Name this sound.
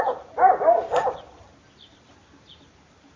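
dog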